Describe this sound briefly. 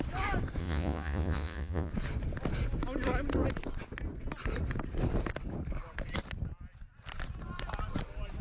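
Wind and movement rumbling on the microphone of a camera worn by a running rugby player.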